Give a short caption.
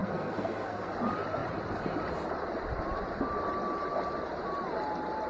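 Steady rush of a small stream's water running over and around a stone ledge, an even, unbroken sound.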